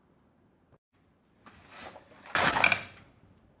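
Metal engine parts being handled on the bench: a cast-iron cylinder barrel being set onto an aluminium crankcase half to check port alignment, a scraping rattle that builds from about the middle and peaks in a short clatter before dying away.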